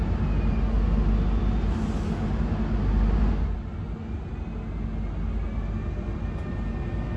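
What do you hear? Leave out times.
DSB Litra ER (IR4) electric multiple unit train running along the platform with a steady rumble of wheels on rail.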